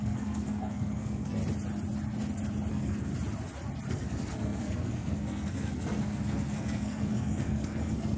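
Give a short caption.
Inside a moving intercity coach at the driver's seat: the bus's engine drone and road noise at cruising speed, loud and steady.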